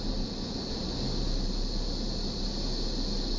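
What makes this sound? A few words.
cicadas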